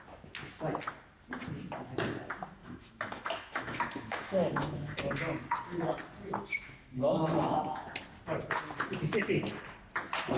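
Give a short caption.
Table tennis ball hit back and forth in rallies: quick, irregular sharp clicks of the ball off the bats and the table top, with voices talking in the background.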